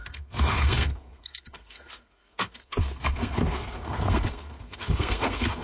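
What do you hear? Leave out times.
Cardboard parcel being opened by hand: short scrapes and rustles of packing tape and cardboard.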